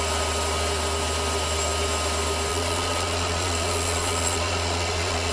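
Small metal-turning lathe running, its motor and spindle giving a steady low hum with a few thin high whining tones as it turns a small part.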